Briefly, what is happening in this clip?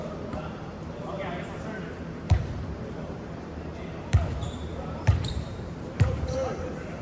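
A volleyball being hit and bouncing in a reverberant gymnasium.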